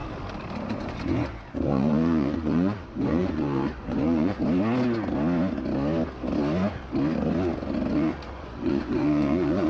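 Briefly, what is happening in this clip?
Husqvarna TE150 two-stroke enduro bike engine revving up and down continuously under riding, the pitch rising and falling with every throttle change and the sound dropping briefly each time the throttle is shut.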